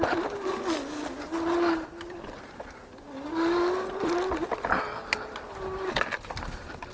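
Electric bike's motor whining, its pitch rising and falling with speed in stretches of about a second, with clatter and knocks as the bike bumps over a rough dirt trail.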